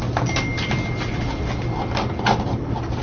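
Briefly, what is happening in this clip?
A steady low electrical hum with scattered faint clicks and knocks.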